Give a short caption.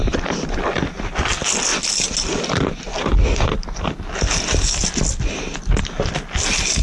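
Large Newfoundland dog crunching dry kibble from a metal bowl: a rapid, irregular run of crunches and clicks as it chews.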